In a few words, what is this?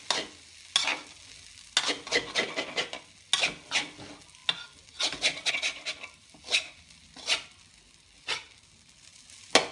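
wok stir-frying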